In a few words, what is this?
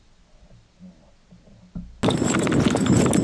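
footsteps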